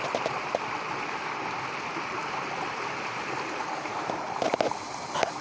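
Pond water gushing out under strong pressure into a brick-lined channel: a steady rush of churning water. A few short knocks come near the end.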